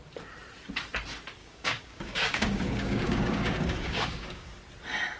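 Sliding closet door rolling along its track for about a second and a half, after a few knocks and clicks of handling.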